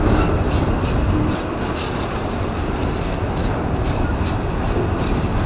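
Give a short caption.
Empty coal hopper wagons rolling slowly past, wheels clicking and clattering on the track.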